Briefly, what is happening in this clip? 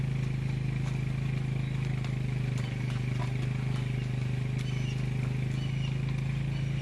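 A steady low motor hum, like an engine running without change, with a few short sharp sounds on top.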